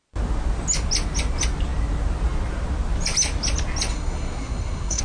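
Squirrel monkey calls: short, high chirping peeps in quick clusters about a second in, around three to four seconds in, and near the end, over a steady low rumble of background noise.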